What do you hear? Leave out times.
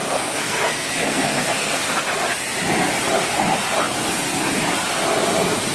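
High-pressure water jet from a pressure-washer wand hissing steadily as it blasts a car's body panels, windows and bumper, with the spatter of water off the metal.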